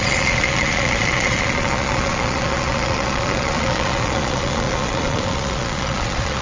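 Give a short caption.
1959 Ford Thunderbird's V8 engine idling steadily, heard close up in the open engine bay, with a steady whine over the running.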